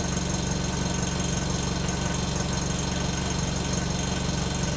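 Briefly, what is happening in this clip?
Bus diesel engine running down as the bus slows to a stop.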